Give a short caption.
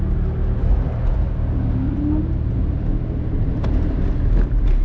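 City street traffic.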